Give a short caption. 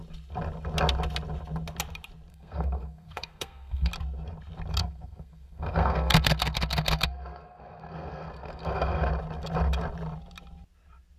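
Paintball markers firing in quick strings of sharp pops. The shots come in several bursts.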